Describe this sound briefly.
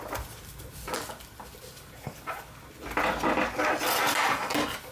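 Handling noise of a braided latex clothesline and a cotton sock being worked together by hand: scattered small clicks and rubbing as the sock is pushed between the twisted rubber strands.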